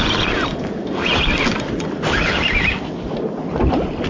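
Spinning (fixed-spool) fishing reel being cranked, its gears whirring in three short spells.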